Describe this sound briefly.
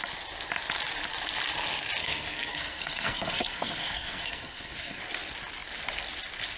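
Mountain unicycle tyres rolling down a wet gravel-and-dirt trail.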